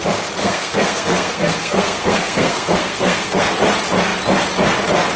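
JNR Class D51 steam locomotive (D51 200, a 2-8-2) exhaust chuffing in a steady beat of about three chuffs a second as it pulls along the track.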